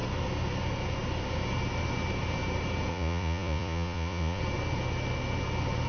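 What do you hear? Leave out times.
Helicopter rotor and turbine engine heard from inside the cabin during lift-off and climb: a fast, even rotor beat under a steady high turbine whine.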